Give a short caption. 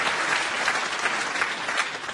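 Snooker audience applauding a completed break of 57. The clapping is dense and even.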